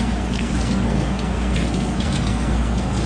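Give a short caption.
Tap water running from a faucet and splashing over a live blue crab held in metal tongs, spattering steadily into a stainless steel sink as the crab is rinsed of salt water and mud.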